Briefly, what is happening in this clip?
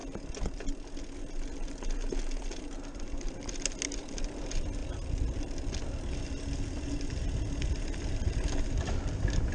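Trek Marlin 5 hardtail mountain bike riding fast down a dirt trail: wind buffeting the camera microphone in a steady low rumble, with the tyres rolling over dirt and scattered clicks and rattles from the bike over bumps.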